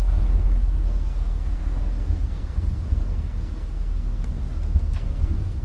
river ship deck, Märkisches Ufer, Berlin, Germany - walking, clogs
river Spree
Sonopoetic paths Berlin